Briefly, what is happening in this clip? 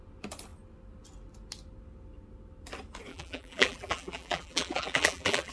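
A coffee-bean bag crinkling as it is opened and handled, and whole coffee beans clattering into a small ceramic bowl.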